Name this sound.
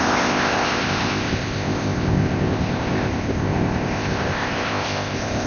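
rushing noise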